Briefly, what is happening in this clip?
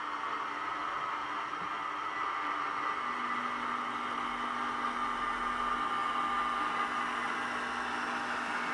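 Recorded Eurostar flange squeal and carriage air-conditioning hum, played from the DCC sound chips' speakers in a moving Hornby Eurostar model as it rounds a curve.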